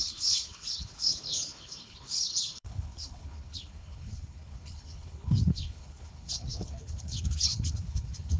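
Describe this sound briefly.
Weaver birds chattering: a dense, fast stream of high chirps and buzzy notes.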